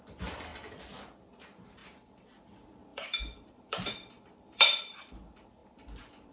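Utensil clinking against a mixing bowl and frying pan while pancake batter is scooped and dropped into the pan: a soft scrape early on, then sharp, ringing clinks about two and a half, three and a half and four and a half seconds in, and a quick pair near the end.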